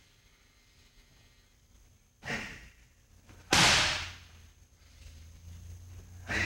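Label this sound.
pad strikes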